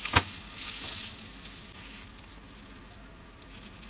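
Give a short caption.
Beaten egg sizzling faintly in a rectangular tamagoyaki pan while a rolled omelette is made, with wooden chopsticks tapping and scraping against the pan.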